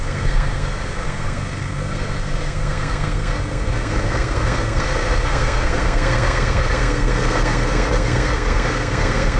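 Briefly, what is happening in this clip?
Motorcycle engine running on the move, with steady wind and road rumble.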